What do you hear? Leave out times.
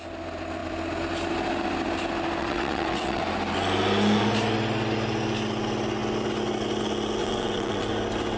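Zetor 16145 tractor's six-cylinder diesel engine running steadily while pulling a Pöttinger Jumbo 7200 loader wagon.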